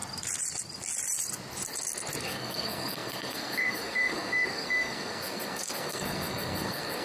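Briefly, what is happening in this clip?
Inside a Scion car: a few clicks and knocks.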